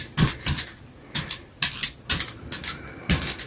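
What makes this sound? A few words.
brayer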